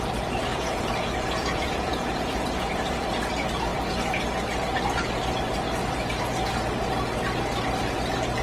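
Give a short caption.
Fish aquarium water trickling and dripping steadily, with small drips scattered through it, over a low steady hum.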